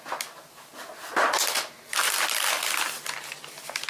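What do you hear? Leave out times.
Clear plastic bags of toy building bricks crinkling in a long run of irregular handling bursts as they are lifted out of a cardboard box and laid out.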